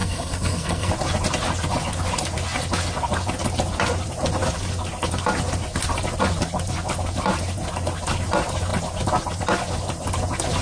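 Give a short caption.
A slotted spoon clicking and scraping against a nonstick pan at irregular moments as coconut milk is spooned over fish simmering in it, over a steady low hum.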